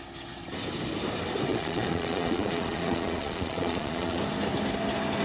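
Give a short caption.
Diesel engine of harvest machinery running with a steady hum.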